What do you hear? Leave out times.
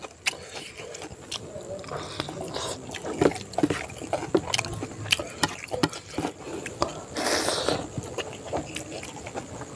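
Close-up eating sounds: a man chewing with wet mouth clicks and lip smacks while his fingers mix rice on a plastic tray.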